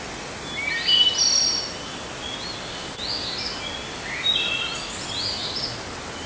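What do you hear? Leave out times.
Outdoor ambience of small birds singing, many short high chirps repeating throughout.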